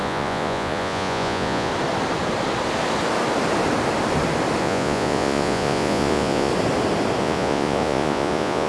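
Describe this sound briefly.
Steady rushing of surf on the beach, with wind buffeting the microphone.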